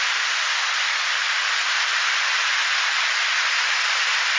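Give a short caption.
Steady wash of sea surf on a beach, a continuous hiss.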